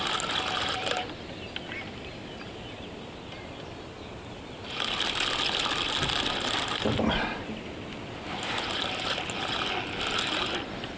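Fishing reel whirring with a ratcheting buzz in three spells of one to two and a half seconds, with quiet gaps between, as a hooked fish is played.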